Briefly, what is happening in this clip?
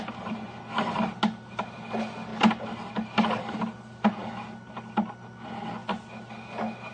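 Sewer inspection camera's push cable being worked back and forth through the pipe: irregular clicks, knocks and rattling from the cable and camera head, over a steady electrical hum from the camera system.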